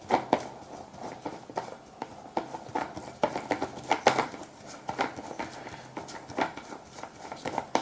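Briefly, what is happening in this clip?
Hands gripping and turning a sisal-rope-wrapped cat scratching post to screw it onto its plush-covered lower post: a steady run of irregular scratchy rustles and small clicks, with a few louder knocks along the way.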